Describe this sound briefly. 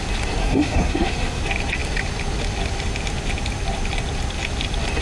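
Hedgehog eating right beside the microphone: faint scattered clicks and crunches of chewing.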